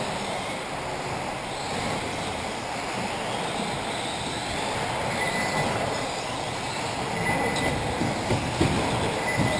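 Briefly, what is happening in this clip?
Radio-controlled racing cars lapping a carpet track: a steady wash of motor whine and tyre noise that rises and falls as the cars pass.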